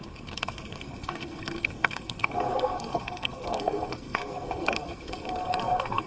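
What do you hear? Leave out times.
Underwater ambience picked up by a camera in its housing: a low wash of water noise dotted with many scattered sharp clicks and crackles.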